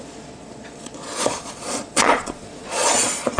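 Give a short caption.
Chef's knife cutting a raw carrot on a wooden cutting board.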